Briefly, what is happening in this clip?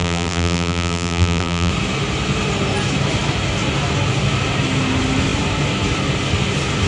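Steady mechanical rumble and hum of workshop machinery running, with a few light knocks and splashes.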